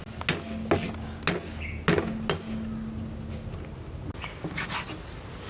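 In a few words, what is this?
knife chopping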